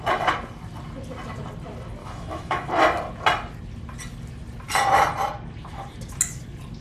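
Glass beakers clinking and a rod scraping inside glass while slime is worked out of them, in a few short bursts, with two sharp clicks near the end. A steady low hum runs underneath.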